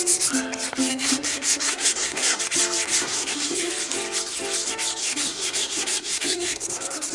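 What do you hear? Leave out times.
Sandpaper being rubbed by hand over a stone oloid.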